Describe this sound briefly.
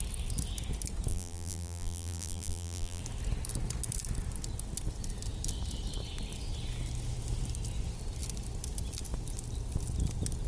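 Campfire crackling and popping in irregular sharp snaps over a steady low rumble.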